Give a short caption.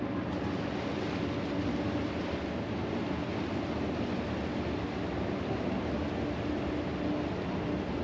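A ferry's engines run with a steady drone under loud rushing and churning water from the propeller wash as the boat pulls away from the quay.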